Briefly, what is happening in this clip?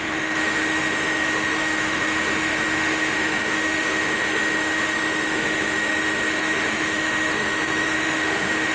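Bee vacuum running steadily, a motor whine over a low hum, as its hose sucks bees off the comb into the collection bucket.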